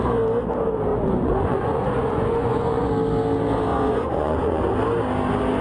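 Pro2 short-course off-road race trucks' V8 engines running at race pace, the engine note wavering up and down as the trucks accelerate and lift, with one truck passing close by.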